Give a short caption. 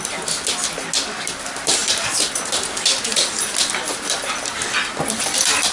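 Several small dogs whining excitedly as they greet someone in the morning, climbing over her lap, with many short sharp clicks throughout.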